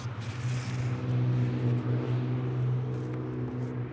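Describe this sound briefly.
Steady low hum of a motor vehicle engine running.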